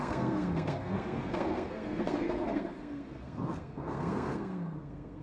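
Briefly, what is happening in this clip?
Audi RS3 Sportback 8V's turbocharged five-cylinder engine revved hard again and again through an Armytrix decatted valvetronic exhaust, its pitch rising and falling several times, with a few sharp cracks between revs.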